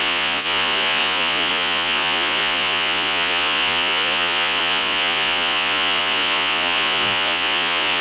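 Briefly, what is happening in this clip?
Steady rush of river water flowing past.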